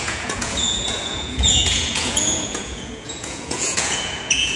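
Badminton rally: sharp racket strikes on the shuttlecock and short high-pitched squeaks of sports shoes on the hall floor, repeated every second or so and echoing in the large sports hall.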